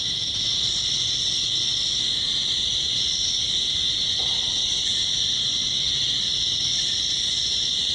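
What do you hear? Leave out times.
Dense evening insect chorus of crickets and cicadas.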